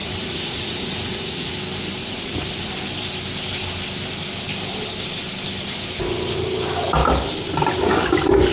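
A steady hiss. In the last couple of seconds a metal pressure cooker knocks and scrapes against the rim of a metal kadai several times as curry is poured from one into the other.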